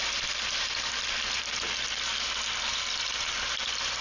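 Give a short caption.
Seasoned oxtail pieces searing in hot oil in a non-stick pan.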